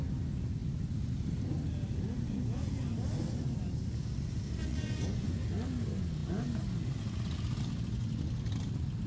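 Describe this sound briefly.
A slow column of many motorcycles riding past, their engines rumbling steadily with revs rising and falling.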